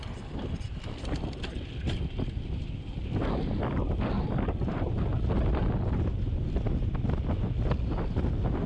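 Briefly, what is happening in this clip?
Wind buffeting a GoPro camera's microphone on a mountain bike descending fast on asphalt.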